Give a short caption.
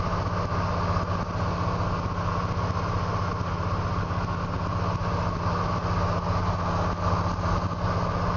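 DHC-2 Beaver's Pratt & Whitney R-985 nine-cylinder radial engine and propeller running steadily at cruise, heard from inside the cockpit.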